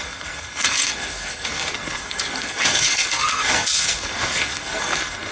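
Tent parts being handled during setup: rustling with scattered clicks, and one sharp click about four seconds in. A short rising chirp comes just before the sharp click.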